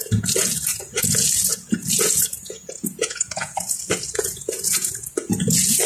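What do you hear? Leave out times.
Fingers squeezing and mixing rice with dhal and curries on a glass plate.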